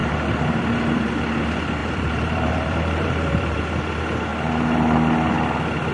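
Piston engine and propeller of a small high-wing light plane running steadily as it flies low and climbs away, swelling slightly about five seconds in.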